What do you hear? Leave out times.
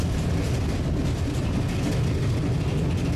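Tram running along street track, heard from inside the car: a steady low rumble of wheels on rails and the running gear.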